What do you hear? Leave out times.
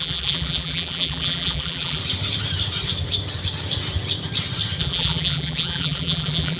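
Small birds chirping and twittering continuously in quick, high, overlapping calls.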